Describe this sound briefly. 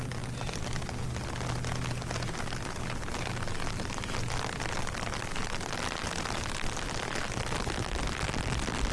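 Steady rain falling, a dense patter of drops.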